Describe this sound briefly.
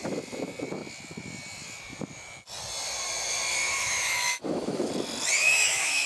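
Electric motor and propeller of a HobbyZone Super Cub RC plane whining in flight, its pitch sliding up and down with throttle and distance. The sound comes in a run of short clips joined by abrupt cuts.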